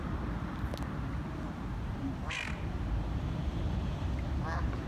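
Eurasian coot giving a few short, sharp calls, the loudest near the middle, over a steady low rumble.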